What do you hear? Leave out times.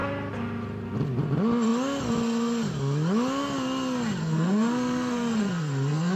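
Ford Escort Mk2 rally car's engine revved hard over and over with its wheels spinning, as it is pushed out of a ditch.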